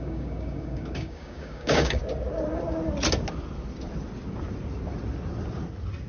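Passenger elevator: a steady low hum while the car travels, a loud clunk about two seconds in as it stops, then the doors sliding open with a second knock a moment later.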